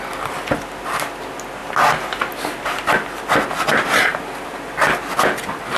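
Lengthwise-sliced eggplant being handled and its slices spread apart on a wooden table: a string of irregular light knocks and rubbing sounds, starting about one and a half seconds in.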